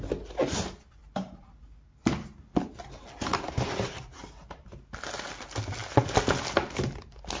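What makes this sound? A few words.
tissue paper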